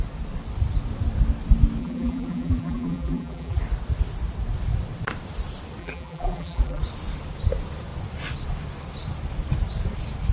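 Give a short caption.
Outdoor ambience of small birds chirping now and then.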